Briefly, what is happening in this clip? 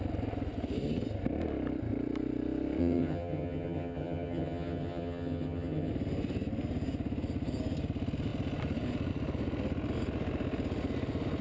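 Yamaha dirt bike's engine running on the helmet-camera bike, steady and low through most of it.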